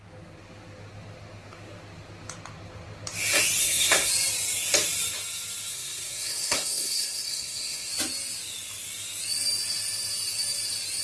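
Toy RC helicopter's small electric motors spinning up about three seconds in: a high-pitched whine that rises and falls with the throttle, with several sharp taps as the little helicopter touches the floor and wall.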